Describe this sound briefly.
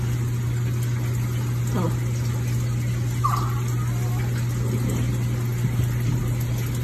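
Steady low hum and running water from an aquarium's circulation equipment, with faint voices now and then in the background.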